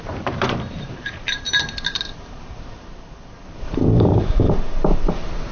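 A faint, high metallic chime of several tinkling notes about one to two seconds in, then, from about two-thirds of the way through, a louder low rumbling sound in uneven pulses.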